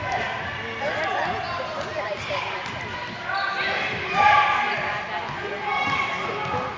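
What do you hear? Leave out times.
Children's and spectators' voices chattering and calling out in a large, echoing gym, with a basketball bouncing on the hardwood floor.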